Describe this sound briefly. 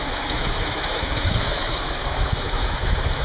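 Steady rush of a mountain creek below a waterfall, with a low rumble underneath.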